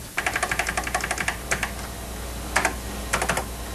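Typing on a computer keyboard: a quick run of keystrokes for about two seconds, then a few shorter bursts, over a steady low hum.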